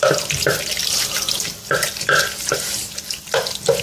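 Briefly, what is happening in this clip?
Shell pasta with minced meat in tomato sauce being spooned out of a metal pot into a glass baking dish. A spoon scrapes and knocks against the pot in irregular short clicks and taps, with soft plops of pasta landing in the dish.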